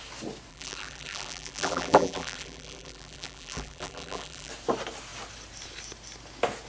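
Stiff double-weight fiber-based photographic prints being handled and swapped: paper sliding and rustling against the stack, loudest about one and a half seconds in, with a few softer rustles and taps later.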